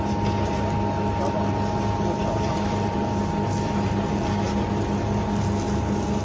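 Screw-type biomass sawdust briquette extruder running under load with a steady mechanical hum holding two constant tones, one low and one higher, as it presses a briquette out through its heated forming tube. A few faint ticks sound over the hum.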